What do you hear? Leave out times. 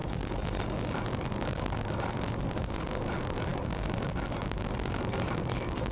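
Steady drone of engine and tyre noise inside a moving car on an expressway, heard through a dashcam microphone.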